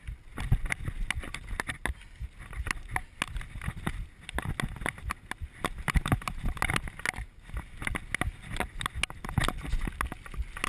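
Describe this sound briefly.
Mountain bike riding fast down a dirt forest trail: a constant rattle of clicks and knocks as the tyres and bike run over roots and bumps, with low gusts of wind buffeting the microphone.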